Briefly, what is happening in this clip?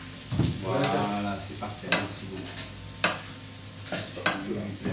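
Zander fillet frying in butter going noisette in a stainless steel pan, sizzling steadily while it is basted, with the spoon clicking against the pan again and again.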